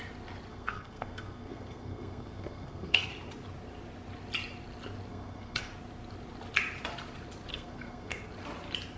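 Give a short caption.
Hands pulling apart a grilled chicken club sandwich: scattered short clicks and crinkles, about a dozen, from the bun, lettuce and chicken being lifted off a foil-lined tray.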